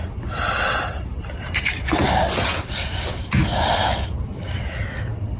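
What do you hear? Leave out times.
A man breathing hard, about six heavy breaths, as he strains to compress the spring-loaded clutch assembly by hand. A few sharp clicks from the parts come through.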